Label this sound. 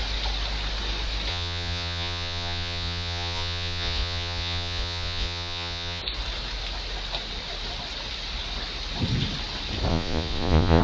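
rain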